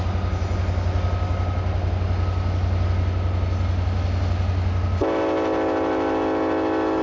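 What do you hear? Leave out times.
BNSF diesel-electric freight locomotives passing close with a deep engine rumble and a slowly rising whine.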